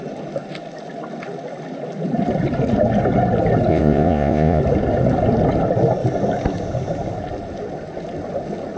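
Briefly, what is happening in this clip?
Muffled underwater water noise.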